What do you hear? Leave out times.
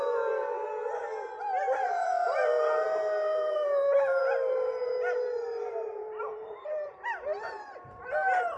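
A chorus of many huskies howling together, long overlapping howls that mostly fall in pitch.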